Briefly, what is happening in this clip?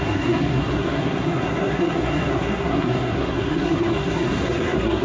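Busy road traffic: motorcycle, car and truck engines running as they pass.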